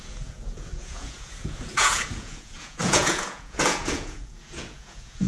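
Footsteps on bare wooden floorboards: a few irregular scuffs and creaks, the last with a low thud near the end, over a steady low rumble from the moving camera.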